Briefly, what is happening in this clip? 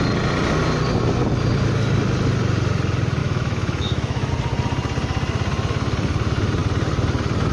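Motorcycle riding at road speed: a steady low engine drone under heavy wind noise on the microphone.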